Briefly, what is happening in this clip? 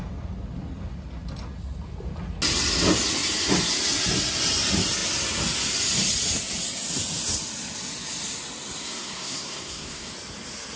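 Railway coaches rolling past at low speed, a low rumble of wheels on track with scattered clacks over the rail joints.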